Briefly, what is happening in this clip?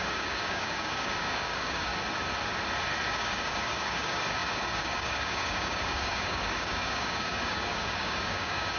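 Hot air rework station blowing steadily at a board-mounted power IC to reflow or remove it.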